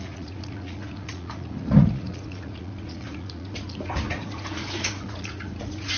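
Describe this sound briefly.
Samsung front-loading washing machine running with water inside.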